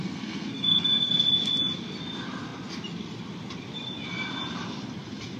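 Intermodal freight train of container well cars rolling past, a steady rumble of wheels on rail. A loud, high, steady wheel squeal starts about half a second in and lasts over a second, with fainter squeals around three and a half seconds in.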